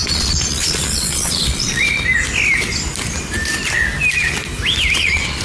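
Birds chirping: a string of short calls that rise and fall in pitch, clustered in the middle seconds, over faint outdoor background noise with a few light ticks.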